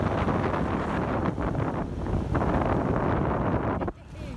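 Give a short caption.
Wind buffeting the microphone, with water rushing past a small motor dinghy under way.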